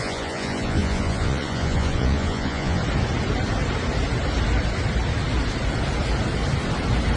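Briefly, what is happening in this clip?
Steady heavy rush of Niagara Falls' falling water, with wind buffeting the microphone in uneven low gusts.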